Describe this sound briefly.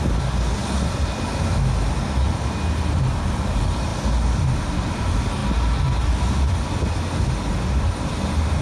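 Jet airliner engines running at taxi power: a steady whine over a low, uneven rumble.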